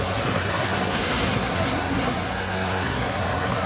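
An engine running steadily at idle, a loud, even hum.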